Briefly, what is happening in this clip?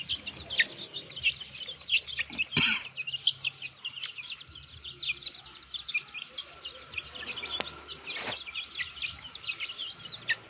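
A flock of half-grown chicks peeping and chirping constantly while they feed on scattered grain, with a few sharp clicks now and then.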